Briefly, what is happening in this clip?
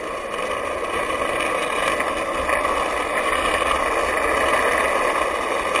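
Skateboard wheels rolling steadily over asphalt, an even rolling noise with a few light clicks.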